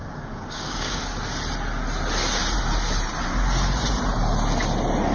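Wind buffeting the microphone: a steady rushing noise with a heavy low rumble that comes in about half a second in.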